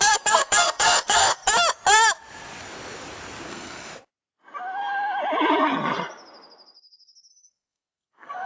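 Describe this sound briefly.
Cattle mooing, several long calls in turn.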